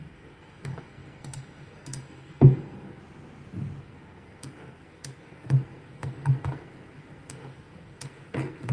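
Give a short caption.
Irregular clicking of a computer mouse and keyboard at a desk.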